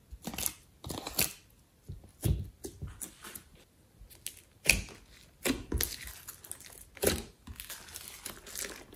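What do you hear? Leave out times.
Soft clay and glossy slime being peeled, pressed and squished by hand.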